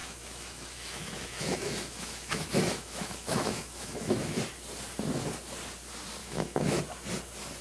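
Fabric rustling and brushing as a channel-stitched upholstery cover is handled and folded back over cotton batting, in irregular bursts with a few sharp clicks, over a steady low hum.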